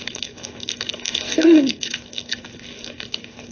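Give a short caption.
A dog crunching and chewing a raw carrot: irregular crisp crunches.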